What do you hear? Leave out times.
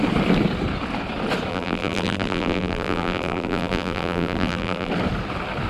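Mountain bike ridden over a snowy trail: steady wind noise on the microphone and tyre noise on snow, with frequent knocks and rattles from the bike over bumps.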